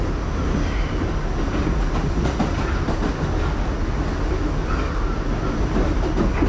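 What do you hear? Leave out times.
New York City subway car running at speed, heard from inside the car: a steady low rumble with the rattle of the wheels on the track and of the car body.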